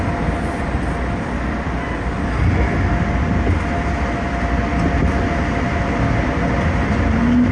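Keikyu 1500 series field-chopper electric train, heard from inside the car: it stands with a steady hum, then about seven seconds in it pulls away and a motor whine rises steadily in pitch as it accelerates.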